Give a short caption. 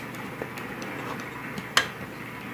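A handful of short, sharp clicks and taps, about five spread out.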